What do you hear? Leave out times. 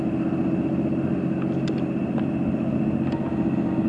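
Steady drone of a ship's diesel engine running at constant speed, one unchanging low pitch.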